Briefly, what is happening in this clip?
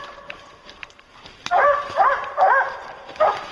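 A pack of English hounds barking and baying at a treed black bear, in quick runs of overlapping barks with short lulls between them.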